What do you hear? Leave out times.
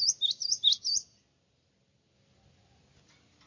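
Cinereous tit (gelatik wingko) singing.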